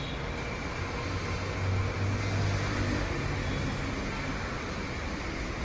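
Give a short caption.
Steady roadside background noise: a continuous traffic din with a low hum underneath and a faint high steady tone.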